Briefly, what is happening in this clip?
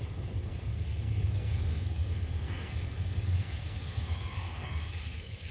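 Double-stack intermodal freight train rolling past: a steady low rumble of steel wheels on rail, with thin, high-pitched wheel squeal tones above it.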